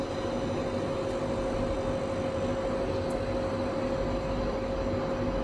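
Steady room tone: an even low hum with a faint constant whine and no distinct events.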